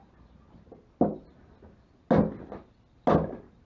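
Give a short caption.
Axe splitting firewood logs on a wooden chopping block.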